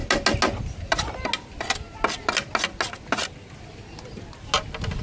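A metal spoon clinking and tapping against a plate and a steel mixing bowl as spices are scraped off into the bowl: a quick run of sharp clicks in the first second, more in irregular clusters over the next few seconds, and one last click near the end.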